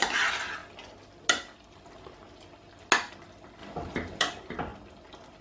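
A utensil stirring chicken and vegetable stew in a steel pot: a wet scrape through the stew, then three sharp clinks against the pot's side, a second or so apart, with a few lighter knocks.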